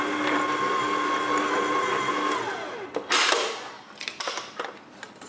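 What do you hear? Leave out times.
An electric kitchen mixer's motor runs with a steady hum while mixing bread dough.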